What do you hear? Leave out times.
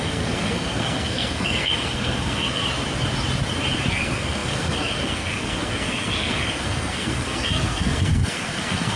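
Outdoor rural ambience with birds chirping over a steady background hiss.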